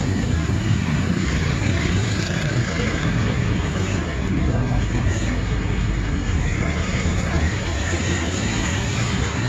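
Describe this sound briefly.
Steady din of heavy city street traffic: engines of queued cars and passing motorcycles, with people's voices in the background.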